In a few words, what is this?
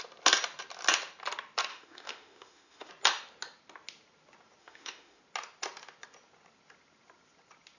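socket wrench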